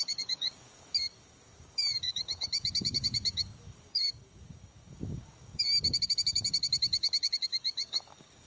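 Killdeer giving its trilling alarm call: three long runs of rapid high notes, about ten a second, with a few single notes between the runs. It is the call of a parent bird agitated at an intruder near its nest.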